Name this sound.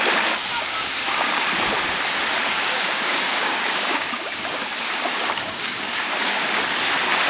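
sea waves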